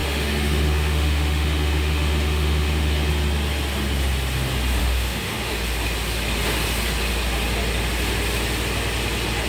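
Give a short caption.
Truck-mounted borewell drilling rig running steadily with a deep engine hum, under a rushing hiss as water gushes up out of the bore. The water comes up under strong pressure.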